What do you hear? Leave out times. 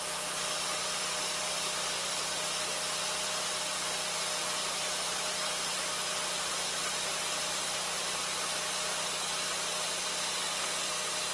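Lucas swingblade sawmill's engine running steadily at an even pitch, with no change in speed.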